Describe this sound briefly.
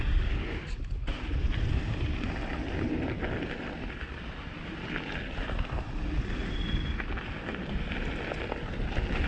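Mountain bike ridden down a flow trail: tyres rolling and rattling over hard, frozen ground, with wind rushing over a chest-mounted action camera's microphone.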